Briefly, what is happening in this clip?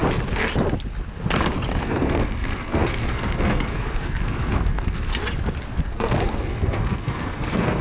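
Wind buffeting the microphone on a fast mountain-bike run, with tyres rolling over a hard-packed dirt trail. Frequent short knocks and rattles come through as the bike goes over bumps.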